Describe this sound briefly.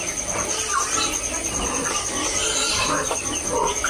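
A flock of broiler chickens giving many short, scattered calls and clucks, over a steady high-pitched whine.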